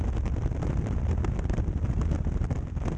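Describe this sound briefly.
Freefall wind rushing and buffeting over the camera microphone, a heavy, steady low rush.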